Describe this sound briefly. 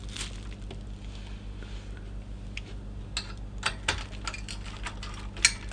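A screwdriver working the spring-loaded mounting screws of a CPU cooler on a motherboard.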